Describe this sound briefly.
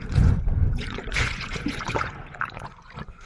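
Lake water splashing and rushing as a person plunges in with the camera, with bubbling and churning while the camera is under water.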